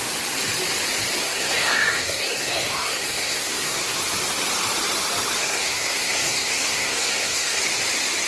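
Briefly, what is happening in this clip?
Steady rushing and splashing of an artificial waterfall pouring over faux-rock walls into a pond.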